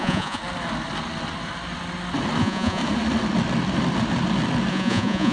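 Electric countertop blender switched on, its motor running loudly as the blades chop fresh aromatics with a little water into a spice paste; the sound shifts slightly about two seconds in.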